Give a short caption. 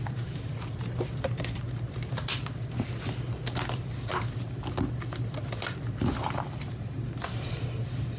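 Small football stickers being peeled off their sheet and pressed onto a paper wall calendar: soft paper rustling.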